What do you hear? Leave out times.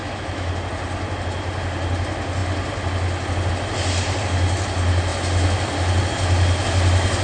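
Three EMD SD40-2 diesel-electric locomotives, each with a turbocharged two-stroke V16, approaching with a freight train.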